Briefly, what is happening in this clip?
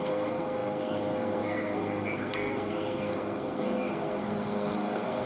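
Woodland ambience: scattered short bird chirps over a steady low hum, with a few faint clicks.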